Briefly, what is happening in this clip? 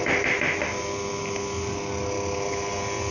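Stand mixer motor running steadily on its lowest speed, a steady hum as it mixes flour, sugar and butter for bread dough.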